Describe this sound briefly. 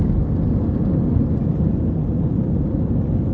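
Airbus A320 jet engines at takeoff thrust, heard from inside the cabin over the wing: a steady low rumble through the takeoff roll and lift-off.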